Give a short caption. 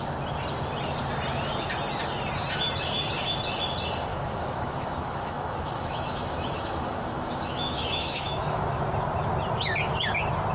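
Songbirds chirping and trilling on and off over a steady low background noise.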